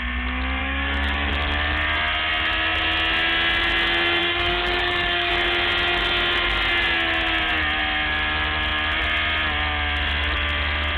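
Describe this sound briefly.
600cc sport motorcycle engine running hard at racing speed.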